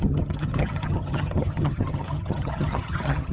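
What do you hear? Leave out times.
Wind buffeting the microphone in uneven gusts, with water splashing against the hull of a fishing kayak on choppy water.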